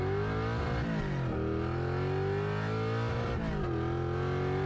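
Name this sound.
car engine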